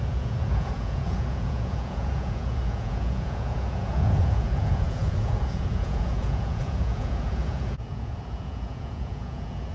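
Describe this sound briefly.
Honolulu Skyline metro train running on its elevated guideway, heard from inside the car.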